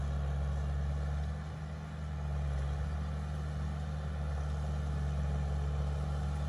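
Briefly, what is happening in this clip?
Heavy diesel engine of earthmoving machinery running steadily at a low, even pitch.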